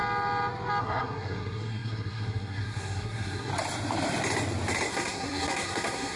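Diesel locomotive horn sounding a chord, stuttering and cutting off about a second in, over the steady rumble of a passing train; from about three and a half seconds in, the coaches' wheels clatter rapidly over the rail joints.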